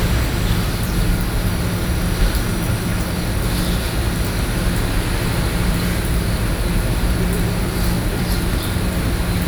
Wanli Dist., New Taipei City - Fishing port